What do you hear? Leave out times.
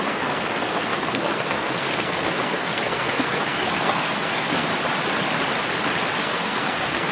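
Stream water rushing and splashing over rock ledges and a small waterfall.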